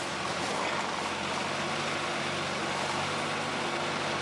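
Diesel engine of a hydraulic mobile crane running steadily under load while hoisting a truck, its note changing a little about two seconds in.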